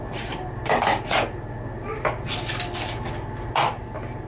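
Kitchen clatter as cottage cheese is spooned into a plastic mixing bowl: a spoon and plastic containers knocking against the bowl and table, a few separate knocks with the sharpest about three and a half seconds in.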